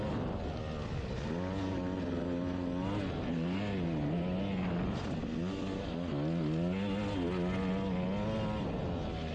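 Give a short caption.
Dirt bike engine ridden from the saddle, revving up and dropping back again and again as the rider accelerates and eases off.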